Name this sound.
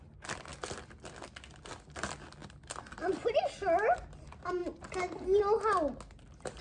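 plastic packaging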